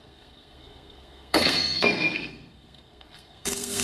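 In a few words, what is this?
hammer, welder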